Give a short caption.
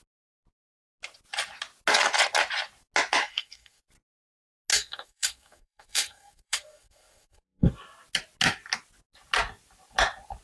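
Hands unboxing a remote-control toy car: scattered sharp clicks and knocks of hard plastic, with a few short rustling spells of packaging. No motor is running.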